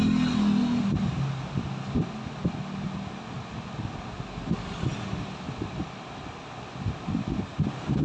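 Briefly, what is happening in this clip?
Irregular rustling and soft bumps close to the microphone.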